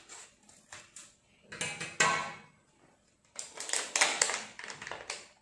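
Crinkling and rustling of a Jolo chips packet as it is handled and opened. It comes in a few crackly bursts, the loudest about one and a half seconds in and again between three and a half and five seconds in.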